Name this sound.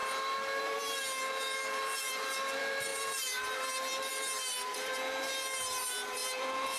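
electric planer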